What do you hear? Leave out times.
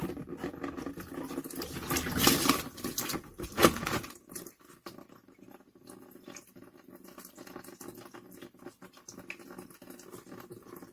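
Clicks, knocks and scraping of a plastic water filter cap being unscrewed and pulled from a tankless water heater's cold-water inlet.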